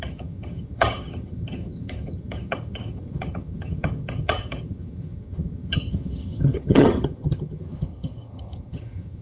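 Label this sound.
screwdriver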